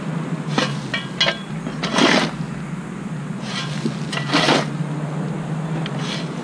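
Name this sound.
shovel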